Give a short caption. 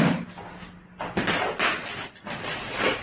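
Cardboard speaker box being handled and opened, the inner tray sliding out of its sleeve: a series of irregular rustles, scrapes and light knocks of cardboard.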